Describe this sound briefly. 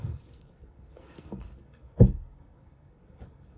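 A cat moving about inside a cardboard pet house, bumping and scratching at the cardboard walls: irregular thumps, three of them loud, with smaller scratching and rustling between.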